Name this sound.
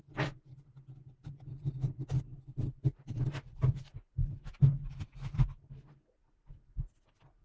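metal parts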